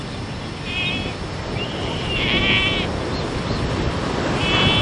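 A Galápagos sea lion pup calling for its mother: about four short, high-pitched calls, the strongest a little past halfway, over a steady low rumble.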